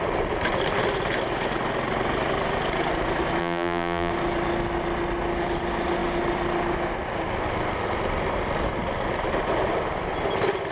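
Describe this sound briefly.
Small single-cylinder go kart engine running steadily while driving along.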